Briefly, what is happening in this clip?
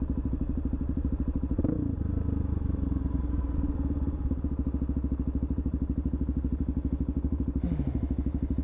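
Suzuki DR-Z400SM's single-cylinder four-stroke engine running at low speed.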